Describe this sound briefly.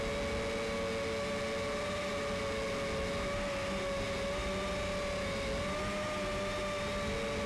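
Loud, steady whine of the RC Leading RC126's small electric motors and propellers in flight. It is two close pitches that drift slightly up and down with the throttle.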